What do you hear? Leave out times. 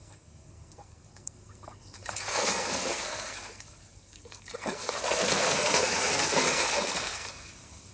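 Spawning carp thrashing and splashing in shallow, weedy water.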